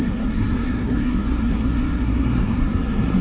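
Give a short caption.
Motorcycle engine heard from the rider's helmet camera, running at a steady cruise under a rush of wind.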